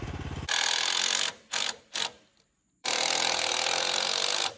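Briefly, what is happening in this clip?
Portable band sawmill running as it is pushed through upright poplar log rounds, cutting thin cross-section slices.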